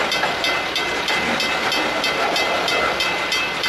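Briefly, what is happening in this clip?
Freight cars of a Norfolk Southern train, gondolas and boxcars, rolling past: a steady rail rumble with the wheels clicking and clacking continually over the rail joints.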